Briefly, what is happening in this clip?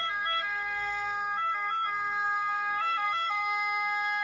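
Italian ambulance two-tone siren sounding continuously, its two notes alternating over engine and road noise.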